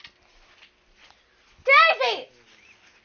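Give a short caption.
A dog barks.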